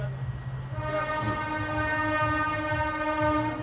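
A single steady pitched tone, rich in overtones, held for about three seconds from about a second in, over a continuous low hum.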